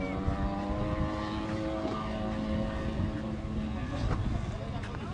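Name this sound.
motorcycle engine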